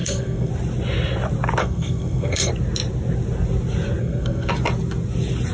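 Screwdrivers being set down one by one on paper over a countertop: a few faint, scattered clicks and taps over a steady low hum.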